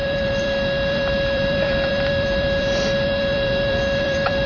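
A steady buzzer-like tone held at one pitch, over a rough background rush. There is a faint click near the start and another near the end.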